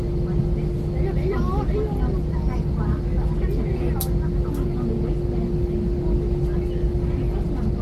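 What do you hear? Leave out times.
Airliner cabin noise.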